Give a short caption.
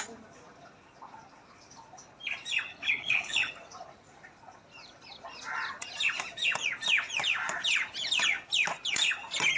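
Small hammer tapping the nails of a new horseshoe into a horse's hoof.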